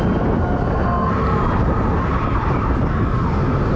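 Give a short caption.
Wind buffeting the camera microphone in a loud, steady rumble as a swinging fairground thrill ride carries the seat up and down through the air.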